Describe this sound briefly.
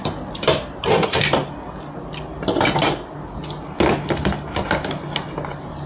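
Paper and cardboard fast-food packaging being handled: irregular crinkles, rustles and light knocks as a paper bag and burger boxes are rummaged through and a burger is taken out, over a low steady hum.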